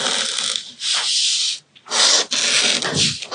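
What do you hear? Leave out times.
Posca paint marker nib rubbing across watercolour paper in short, irregular strokes with brief pauses between them, drawing leaf outlines.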